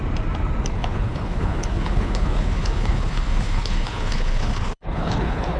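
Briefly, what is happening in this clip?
Horse-drawn carriage on the move.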